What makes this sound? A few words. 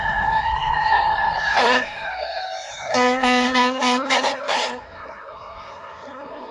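fire truck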